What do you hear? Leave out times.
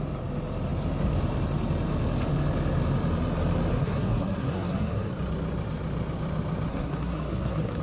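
JCB 3DX Super backhoe loader's diesel engine running steadily as the machine works in mud.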